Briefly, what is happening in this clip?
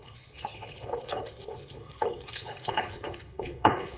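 Stone pestle grinding and crushing chillies in a stone mortar (Indonesian cobek and ulekan), making irregular scrapes and knocks of stone on stone through the wet chilli paste.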